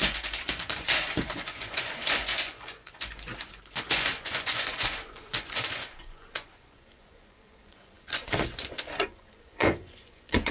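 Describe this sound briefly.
Mushrooms being snapped and pulled off a colonized substrate block by gloved hands and handled on aluminium foil: irregular soft snaps, clicks and rustles with brief foil crinkles.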